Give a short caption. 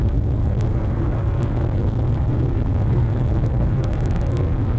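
Steady, loud low rumble of wind and surf on the nest camera's outdoor microphone.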